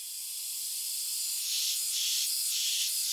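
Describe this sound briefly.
Pressurised air hissing out of the leaking O-ring seal where the 034 Motorsport inlet pipe joins the turbo on an Audi 2.7T twin-turbo, under a boost leak test: a lot of air is escaping past the seal.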